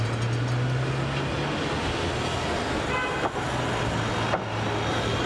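City bus engine running as the bus pulls past close by, a deep drone over general street traffic. A short high-pitched toot sounds a little after three seconds in.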